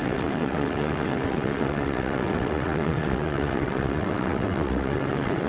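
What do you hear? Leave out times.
R68 subway car running at speed, heard from inside the car: a steady rumble of wheels and running gear on the rails, with a few light clicks.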